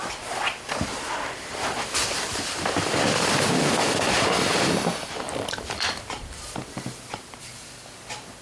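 Rustling and shuffling of clothing against a faux-fur throw as a person sits down and settles into a chair, loudest about three to five seconds in. One sharp click about six seconds in.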